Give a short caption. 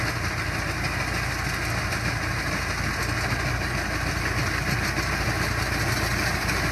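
Tractor engine running steadily while driving a front-mounted wheat reaper through standing wheat.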